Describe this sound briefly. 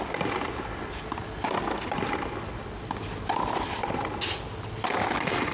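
Frontenis rally.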